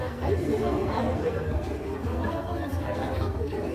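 Indistinct chatter of several voices talking over one another, steady throughout.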